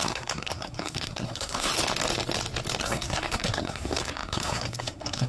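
Anti-static shielding bag crinkling as a graphics card is worked out of it by hand: a dense run of plastic crackles, loudest about one and a half seconds in.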